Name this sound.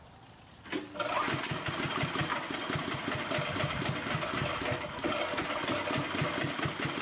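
small engine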